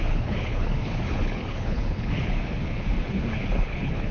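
Wind rushing over the camera microphone, mixed with the rumble of an alpine coaster sled's wheels running along its steel tube rail at speed. A higher hiss swells twice in the noise.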